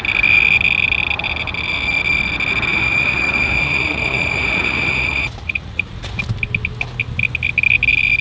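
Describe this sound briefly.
Thermo RadEye B20 survey meter clicking so fast that the counts merge into a steady high buzzing chirp, the sign of a high count rate from the uranium-oxide glaze on the ceramic tiles it is held against.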